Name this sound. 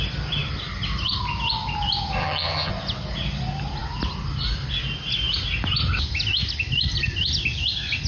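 birds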